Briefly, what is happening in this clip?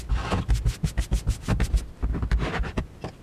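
Clicks, knocks and rattles of thin sheet-metal and plastic parts of a Samsung Syncmaster 225BW LCD monitor being handled and fitted together during reassembly, with a few dense runs of clatter.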